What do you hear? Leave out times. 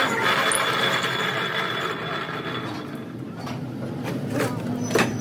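Drill press running with a large twist drill cutting into a metal trunnion saddle seat casting: a steady machine whine over a grinding cutting noise.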